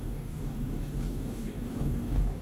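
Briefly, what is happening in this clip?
Steady low rumble of a car driving, heard inside the cabin: engine and tyre noise on the road.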